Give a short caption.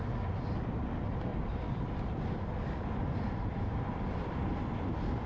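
Steady wind rush buffeting the microphone of a camera carried on a bicycle riding fast on asphalt, with faint steady hum from the tyres and drivetrain under it.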